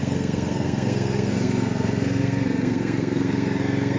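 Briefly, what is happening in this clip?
Gravely 8163B garden tractor's engine running steadily under working load, close by.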